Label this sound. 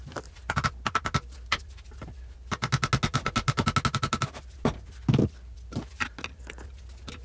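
impact wrench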